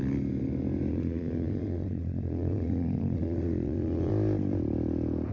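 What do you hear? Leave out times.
Dirt bike engine running under throttle, heard from the rider's seat as it rides along a grass track.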